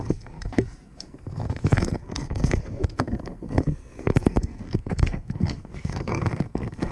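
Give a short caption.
Handling noise of a camera being picked up and repositioned: cloth rubbing and scraping over the microphone, with many irregular knocks and clicks as it is moved and set down.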